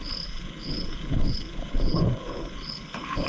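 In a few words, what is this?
cricket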